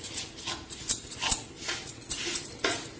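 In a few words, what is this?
spatula stirring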